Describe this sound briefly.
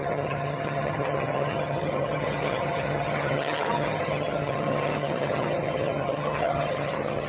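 JCB 3DX backhoe loader's diesel engine running steadily while the backhoe digs. A handful of short sharp sounds are scattered through.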